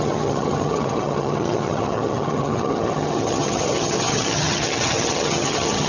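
Tomatoes, onions and green chillies sizzling in hot oil in a kadai: a steady soft hiss that grows a little louder about four seconds in.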